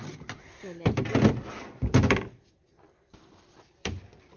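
Several dull knocks and thumps from a plastic Pelican kayak being handled, hands working at its seat and cockpit.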